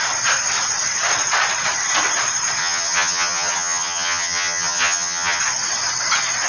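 Night insects chirring in a steady high-pitched drone, with faint scattered clicks.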